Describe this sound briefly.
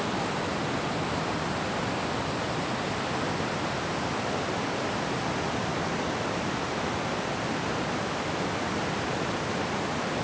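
River rapids and a waterfall rushing over rock: a steady, even rush of white water.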